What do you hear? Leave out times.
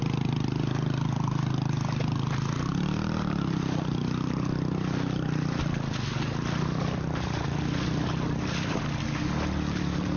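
Motorcycle engine running.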